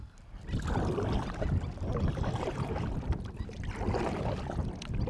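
Wind buffeting the microphone and choppy water lapping against a kayak's hull, with scattered small knocks.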